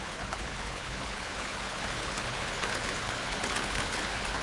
Berlin Bürknerstr., backyard window - spring day, it starts to rain
it starts to rain after a warm early summer day.